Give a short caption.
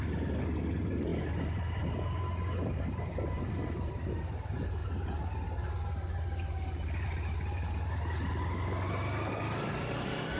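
A vehicle driving along a street: a steady low engine hum under road noise.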